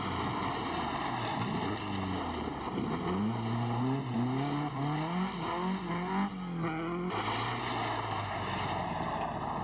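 A rally car's engine pulls hard through the gears. Its pitch climbs, drops at each gear change and climbs again, several times in a row from about two seconds in. After about seven seconds it holds steadier for a moment.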